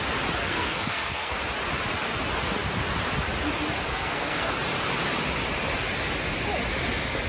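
Wind blowing steadily, a constant rushing hiss with a low rumble of wind buffeting the microphone.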